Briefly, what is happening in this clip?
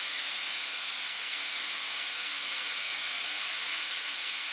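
Hoover U5280-940 vacuum cleaner's universal motor, its armature held by only one bearing and fed through the field windings from a step-up transformer, running at high speed.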